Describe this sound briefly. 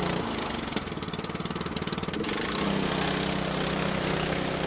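Honda GX240 8 hp single-cylinder four-stroke engine on a Stow towable concrete mixer, running steadily; its note shifts a few times.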